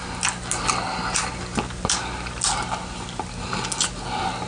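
Close-miked chewing of fried chicken: scattered sharp crunches and mouth clicks, irregular, about two a second.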